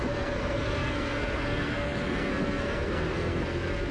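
Motorbike riding along a city street: a steady engine hum and road noise under heavy wind rumble on the microphone.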